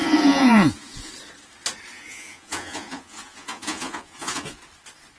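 A man's drawn-out anguished groan lasting about a second, rising slightly in pitch and then falling away: dismay at finding he has run out of cider. Faint clicks and handling noises follow.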